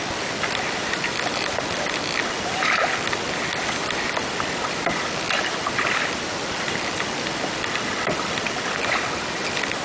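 Kayak on the move: a few soft paddle splashes and drips over a steady hiss of wind and water, with scattered sharp clicks and knocks.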